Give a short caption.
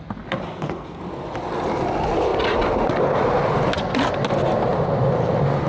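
Skateboard being skated on concrete: the board gives repeated sharp clacks, with the wheels rolling in between.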